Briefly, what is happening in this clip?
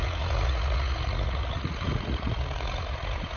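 Belarus 825 tractor's diesel engine running under load as it pulls a disc plough through dry soil.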